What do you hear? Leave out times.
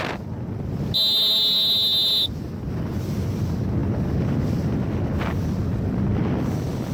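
Strong wind buffeting the microphone over the rush and slap of choppy waves.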